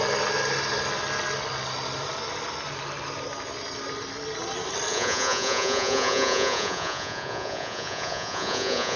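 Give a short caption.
Motor of a Robbe radio-controlled catamaran racing boat running on the water, its pitch repeatedly climbing as the throttle opens and sinking as it eases off.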